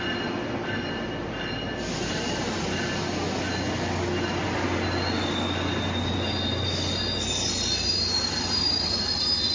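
Tri-Rail double-deck commuter train rolling past along the platform with a steady rumble. A high-pitched wheel squeal joins about four seconds in.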